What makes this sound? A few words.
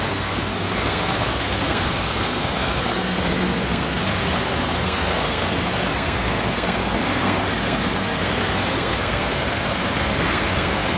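fountain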